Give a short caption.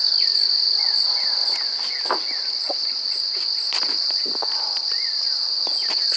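Steady, high-pitched chorus of night insects, with many short, quickly falling chirps layered over it and a few sharp clicks here and there.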